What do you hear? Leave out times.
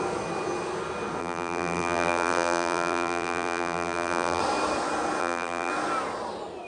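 Wood-Mizer band sawmill running steadily as its blade cuts through a log.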